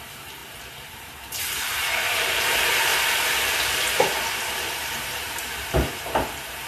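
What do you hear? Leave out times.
Pieces of tuna fish are lowered into a pot of hot oil, which breaks into a sizzle that slowly dies down.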